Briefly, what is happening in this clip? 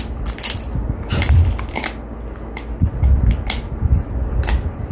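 Shiba Inu biting and chewing a hard dried meat treat held in a hand.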